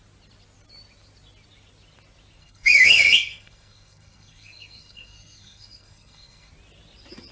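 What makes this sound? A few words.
whistle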